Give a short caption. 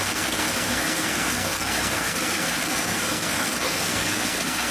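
Bathtub filling from the tap: water pouring steadily into the tub with an even, unbroken rush.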